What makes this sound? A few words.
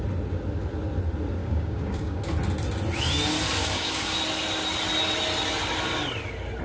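hand dryer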